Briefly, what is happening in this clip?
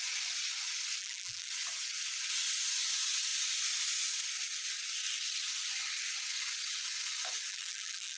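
Diced chicken breast, coated in an oil-and-milk marinade, frying in a pan: a steady sizzle, with a few faint taps now and then.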